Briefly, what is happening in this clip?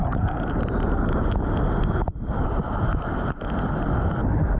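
Steady rush of wind buffeting a GoPro microphone together with moving water, as a surfboard pushes through whitewater and rides a wave. The rush is broken by a few short dips and splashy crackles.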